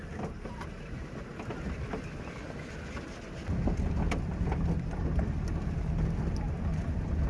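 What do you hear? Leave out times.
Safari jeep driving along a dirt forest track.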